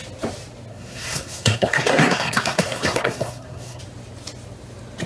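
A burst of knocks and clattering lasting about two seconds, with a single click before and after: tools being handled on a work table, a butane torch set down and a plastic paint bottle picked up. A faint low hum runs underneath.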